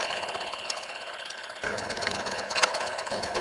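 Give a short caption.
Small bench drill press running, its bit boring pin holes through a wooden knife-handle scale, with scattered clicks.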